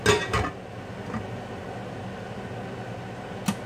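Two sharp knocks of kitchenware in quick succession near the start, then a single click near the end, over a steady low mechanical hum.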